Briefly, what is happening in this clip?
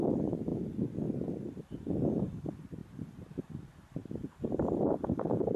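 Wind buffeting the microphone in irregular gusts.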